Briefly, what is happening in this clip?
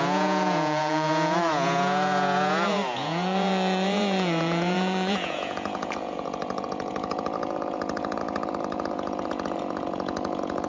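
Two chainsaws, a stock Stihl MS 400 C and a ported Echo 590 with a hammerhead pipe, idling.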